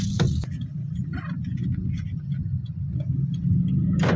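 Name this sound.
car engine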